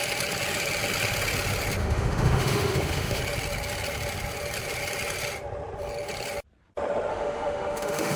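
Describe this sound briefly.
Electric wood lathe running with a steady motor hum while a hand-held turning tool scrapes the spinning wood blank.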